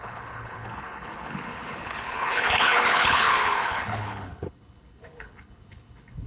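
Life-Like Proto 1000 HO-scale Budd RDC-1 model rail car running past on its track, its motor and wheels whirring with a thin squeak. The sound swells to its loudest about three seconds in, then falls away quickly, leaving a few faint clicks.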